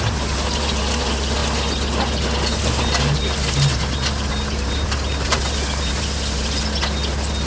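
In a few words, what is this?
cow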